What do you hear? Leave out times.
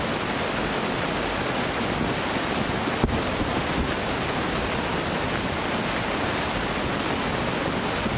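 Steady rushing noise of surf and wind.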